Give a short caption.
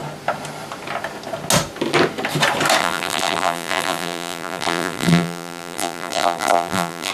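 Clicks, scrapes and knocks of hands working on a plastic battery-charger case: a small screwdriver taking out its base screws, and the case being turned over and set down on the work mat.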